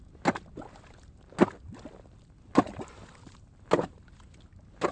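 Ice being chopped by hand to dig a fishing hole: five hard, evenly spaced strikes about a second apart.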